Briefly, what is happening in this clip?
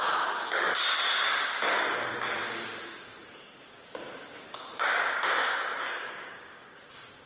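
Table tennis rallies: the ball clicking back and forth between bats and table in quick succession, each hit ringing on in the hall.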